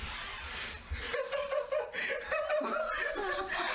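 People laughing and chuckling in excited surprise, in short choppy bursts, after about a second of breathy noise.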